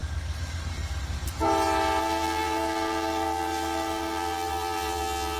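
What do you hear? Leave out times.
Norfolk Southern diesel freight locomotives sounding a multi-note air horn in the grade-crossing pattern (long, long, short, long.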